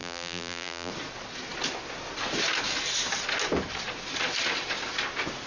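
Handling noise: papers and a bag rustling with a few light knocks and clicks, in a handful of short, sharp rustles, the loudest in the middle.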